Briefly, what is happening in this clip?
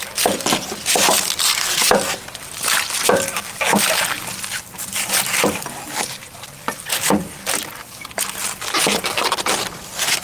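Knives shredding crisp cabbage heads on round wooden chopping boards: irregular quick crunching cuts and knocks of the blades on the wood, several knives going at once.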